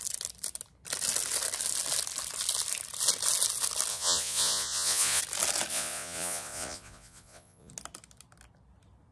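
Clear plastic bag crinkling and rustling as a cup is pulled out of it, a dense crackle of small clicks that is loudest from about half a second in until about six and a half seconds in, then dies away.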